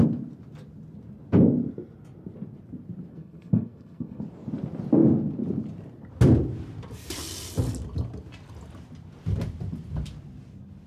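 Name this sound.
kitchen tap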